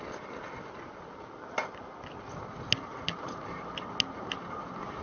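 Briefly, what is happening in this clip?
Bicycle rolling over a brick-paved street.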